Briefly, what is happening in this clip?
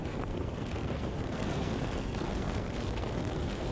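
Steady wind rush on the microphone of a motorcycle riding at highway speed, with the bike's engine and road noise beneath it.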